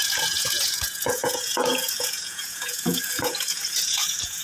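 Yogurt-marinated meat tipped into hot oil in a frying pan, sizzling steadily, with scattered soft knocks as the bowl and pieces hit the pan.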